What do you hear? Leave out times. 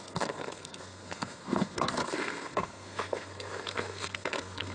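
Scattered clicks, knocks and rustles of a car's rear seat cushion being handled and pulled loose.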